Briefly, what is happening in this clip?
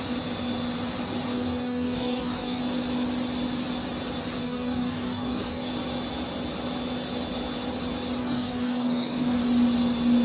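Three-layer UPVC roof-sheet co-extrusion line running.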